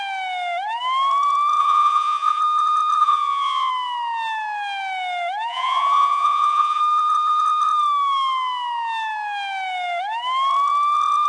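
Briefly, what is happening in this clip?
Police siren wailing. Each cycle rises quickly to a high pitch, holds briefly.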